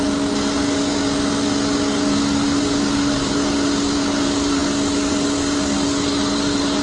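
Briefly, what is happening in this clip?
Pressure washer running steadily, its motor holding one constant hum under the hiss of the water jet blasting dirt off concrete paving slabs.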